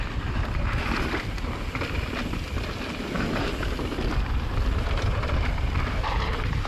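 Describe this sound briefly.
Wind buffeting a helmet-mounted GoPro's microphone as a downhill mountain bike descends a dirt trail, with a constant deep rumble and brief rattles from the tyres and bike over rough ground.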